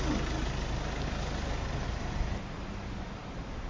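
Low engine rumble of nearby street traffic, growing quieter about two and a half seconds in.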